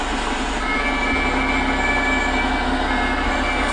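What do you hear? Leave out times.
Steady running hum of a train, with several held steady tones.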